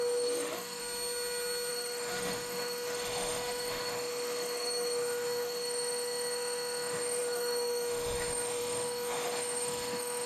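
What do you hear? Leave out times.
Canister vacuum cleaner running steadily, its motor giving a constant whine over a rushing hiss of suction. The floor head is being pushed over a shag rug, with a few brief knocks and scrapes now and then.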